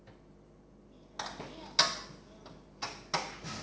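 Four sharp metallic clicks and knocks from parts being handled at a steel PC case's expansion-slot brackets, the loudest about halfway through, each ringing briefly.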